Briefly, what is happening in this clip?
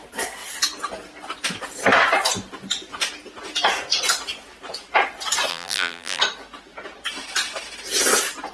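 Close-up eating sounds of two people at a meal: chewing and slurping broth, with spoons and chopsticks clicking against bowls.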